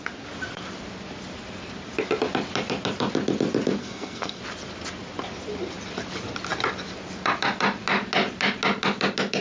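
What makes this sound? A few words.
hammer and drill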